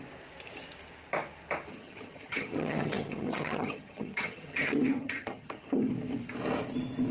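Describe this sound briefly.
Handling noise from a powered speaker's metal amplifier plate being pulled out of its cabinet and turned over: scattered clicks, knocks and rattles of the plate, its boards and wires against the wooden box.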